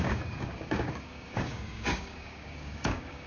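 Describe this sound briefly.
Mack LR McNeilus rear-loader garbage truck running at the curb while recycling carts are tipped into its rear hopper.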